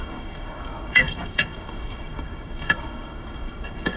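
A few light clicks and knocks of a utensil against a tub as tuna pasta is being mixed, the sharpest about a second in.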